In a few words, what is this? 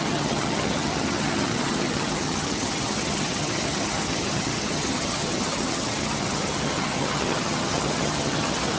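waterfall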